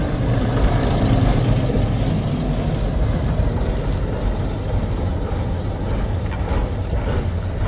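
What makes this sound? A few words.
vehicle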